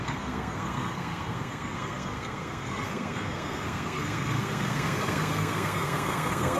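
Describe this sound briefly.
Street traffic with vehicle engines running and a vehicle horn honking.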